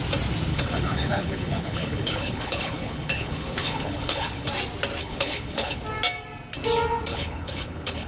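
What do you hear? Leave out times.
Steel spatula scraping and chopping boiled egg in oil on a hot flat iron griddle, with steady sizzling.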